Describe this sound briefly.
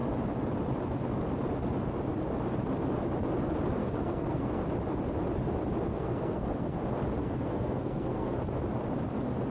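Boat running at speed, a steady engine hum under rushing, spraying water and wind buffeting the microphone.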